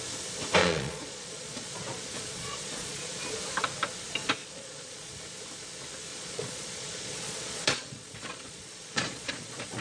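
Steady hiss of steam from a standing narrow-gauge steam locomotive, easing off about seven and a half seconds in. A few sharp metallic clanks follow as a point lever in the ground frame is worked.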